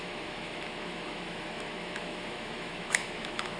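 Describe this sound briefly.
Steady faint room hiss with a few soft, sparse clicks of small pump parts being handled and picked out of a piston pump head by hand.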